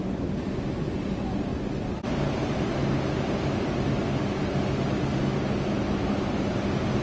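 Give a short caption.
Steady wind and low machinery hum on the open deck of a cruise ship, with faint passenger voices.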